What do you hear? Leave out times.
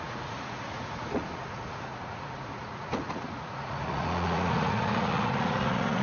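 Steady traffic noise with two sharp clicks.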